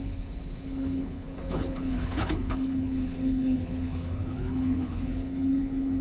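Volvo excavator's diesel engine and hydraulics running under load, heard inside the cab: a steady low hum with a whine that shifts in pitch as the boom and bucket move. A few sharp clunks come about two seconds in.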